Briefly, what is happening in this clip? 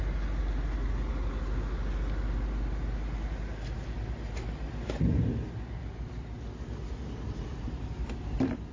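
Scania R tractor unit's diesel engine idling steadily, with a few sharp knocks from handling.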